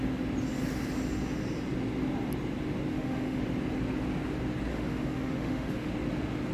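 Taiwan Railway EMU3000 electric train standing at the platform. Its onboard equipment gives a steady hum with a low held tone, and a faint hiss comes about half a second in.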